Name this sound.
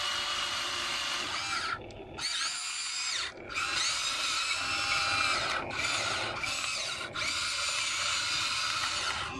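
RC excavator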